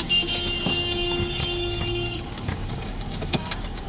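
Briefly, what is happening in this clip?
Car driving along a road, heard from inside the cabin: steady engine and road rumble.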